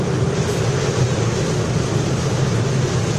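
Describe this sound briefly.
Freight train of tank wagons rolling past at close range: a loud, steady noise of steel wheels running on the rails.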